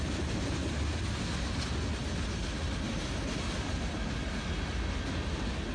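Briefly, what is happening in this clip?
Freight cars (tank cars and covered hoppers) of a manifest train rolling past close by: a steady rumble of steel wheels on the rails.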